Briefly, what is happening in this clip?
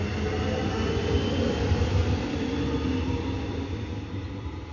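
Electric suburban train accelerating away from the platform.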